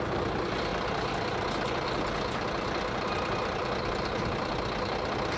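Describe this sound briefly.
A combustion engine running steadily, with a few sharp clicks and knocks over it.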